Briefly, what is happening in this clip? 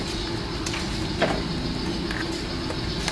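Steady background noise of a street-food stall.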